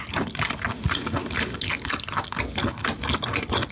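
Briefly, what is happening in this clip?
Close-miked wet chewing of scallop topped with sea urchin roe and salmon roe: a steady run of small sticky, squishy mouth clicks.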